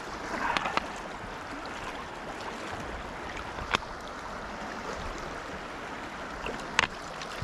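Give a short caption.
Steady rush of a fast river current running over rocks in shallow riffles.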